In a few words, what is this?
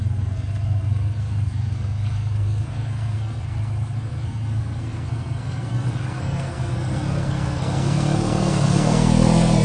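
UTV engine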